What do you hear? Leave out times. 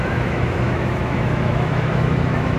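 Steady city street noise, mostly a low rumble of traffic.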